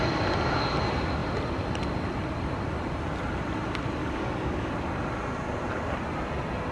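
Jet engine noise of a Swiss Airbus A220-100 passing low and moving away, its Pratt & Whitney PW1500G geared turbofans making a steady rumble that is loudest at first and fades gradually. A thin high whine sounds over the rumble at first and dies away.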